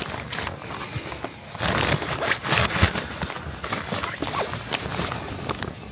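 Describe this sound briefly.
Zip on a tent's window cover being pulled closed, a run of irregular rasps.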